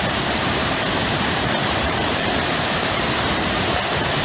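Waterfall pouring into a rocky plunge pool: a steady, unbroken rush of falling water.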